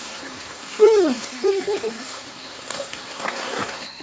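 A young child's voice gives a few short, falling cries over the rush and splash of a shallow stream.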